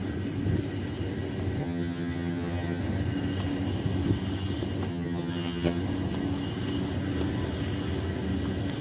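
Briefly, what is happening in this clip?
Large tea-factory withering fans running with a steady mechanical hum, blowing air through the tea leaves to dry out their moisture.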